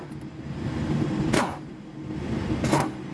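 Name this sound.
impact wrench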